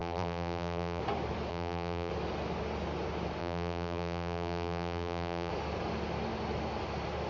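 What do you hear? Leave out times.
Caterpillar hydraulic excavator's diesel engine running steadily over the rush of river water, with a few sharp knocks as the bucket works the load into the dump truck.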